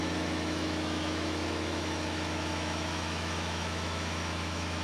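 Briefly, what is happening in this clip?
Kubota BX23S subcompact tractor's three-cylinder diesel running as a steady, loud drone under heavy load while it drags a fallen tree.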